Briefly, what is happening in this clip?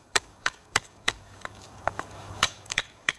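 Small axe chopping and shaving a piece of wood into a spatula, the blade biting into the wood against a chopping block.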